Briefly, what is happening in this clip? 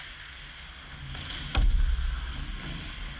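Ice hockey play close to the goal: skates scraping the ice and players calling out.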